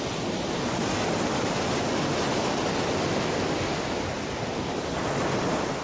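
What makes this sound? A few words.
ocean waves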